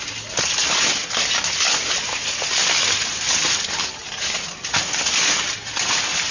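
Maize leaves and stalks rustling and crackling in uneven bursts as they are pushed aside and bent over by hand, with a few sharper crackles, the loudest about one and a half seconds in.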